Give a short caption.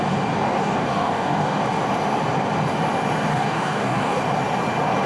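E3-series Yamagata Shinkansen train running at speed, heard from inside the passenger car as a steady, even rumble.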